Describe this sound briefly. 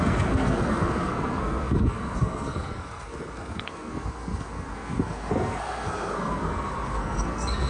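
Road traffic passing close by.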